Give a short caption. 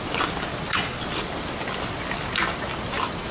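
Close-up eating sounds of a person biting into and chewing a vegetable spring roll.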